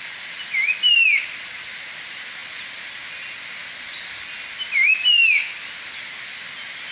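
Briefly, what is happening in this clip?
Puff-throated babbler singing.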